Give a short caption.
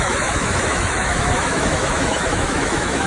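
Floodwater rushing down a street in a fast, churning torrent, a loud and steady wash of water noise.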